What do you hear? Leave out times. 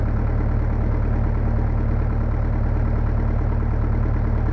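1967 Zetor tractor's diesel engine running steadily just after being started.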